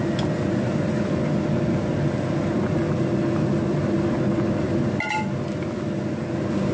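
Sayur lodeh, a coconut-milk vegetable stew, boiling hard in a ceramic dish on a gas stove: a steady bubbling rumble, with a brief clink about five seconds in.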